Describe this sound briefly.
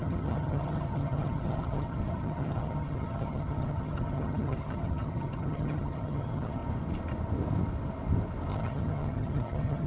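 Steady wind and road noise picked up by a handlebar-mounted GoPro on a bicycle riding along a street with car traffic.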